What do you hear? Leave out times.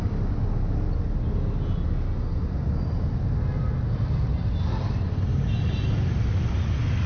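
Ride inside an open auto-rickshaw in city traffic: steady engine and road rumble, with short horn toots from surrounding vehicles sounding several times.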